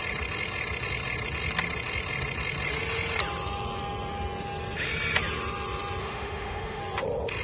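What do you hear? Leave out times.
Huina RC excavator's electric motors and gearboxes whining as it digs, lifts and swings its bucket. The pitch changes several times as different functions start and stop, with a few sharp clicks.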